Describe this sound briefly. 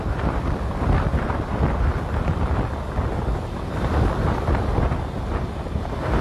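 Wind buffeting the microphone of a camera moving fast along a road, over a steady rumble of vehicle engine and tyre noise.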